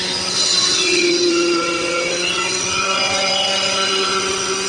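Stihl FS 120 brush cutter's two-stroke engine running at a steady high speed, then throttled back near the end so its note falls away steadily.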